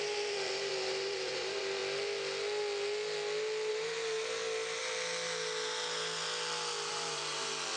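Modified pulling tractor's engines running flat out under load as it pulls the weight sled, holding a steady high-revving note that dips slightly near the end.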